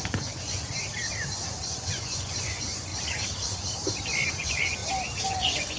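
Outdoor ambience: a steady high-pitched insect trill, with birds chirping on and off, the chirps more frequent in the second half.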